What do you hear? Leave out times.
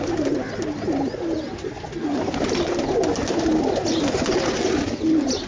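A loft full of domestic pigeons cooing continuously in an overlapping chorus, with occasional brief wing flaps as birds fly about.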